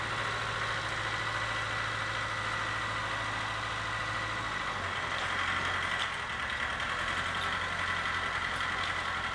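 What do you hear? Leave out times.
Satoh Beaver S370 compact tractor running steadily while it works snow, with a steady high whine over the engine.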